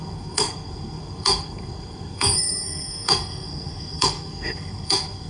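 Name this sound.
metronome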